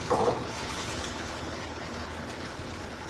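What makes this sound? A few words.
room tone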